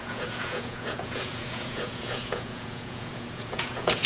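Graphite pencil drawing on paper: steady, light scratching as lines are sketched.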